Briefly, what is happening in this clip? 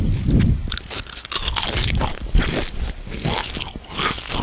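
Potato chips being bitten and chewed close to a headset microphone.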